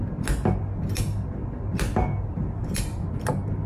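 Manual tufting gun clicking as its handle is squeezed and released, its needle punching yarn into the backing cloth: about six sharp clicks, roughly one a second, twice as a quick double click.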